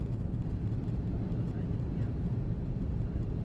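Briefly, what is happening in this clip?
Steady low drone of cabin noise inside an Airbus A330-343 in its climb, the engine and airflow noise of its Rolls-Royce Trent 700 engines heard through the fuselage, strongest in the low range and unchanging throughout.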